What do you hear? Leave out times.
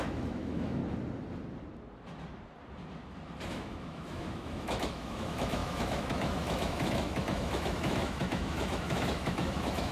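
Keisei electric trains passing through a station one after another, wheels clattering over the rail joints.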